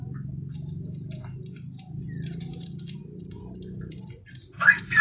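Light clicks and crinkles of oyster mushroom clusters being snapped off plastic grow bags, over a low steady hum. Near the end a rooster starts crowing loudly.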